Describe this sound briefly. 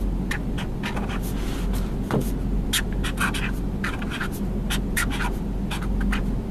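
Pen writing on paper: faint, irregular scratchy strokes, over a low steady hum.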